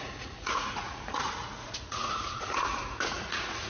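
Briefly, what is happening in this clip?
Pickleball paddles hitting the plastic ball in a fast rally: a string of about eight sharp pops at uneven spacing, echoing in a large indoor hall.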